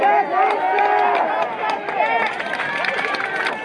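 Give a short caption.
Many voices shouting and cheering over one another without a break, team supporters calling out through a soft tennis point.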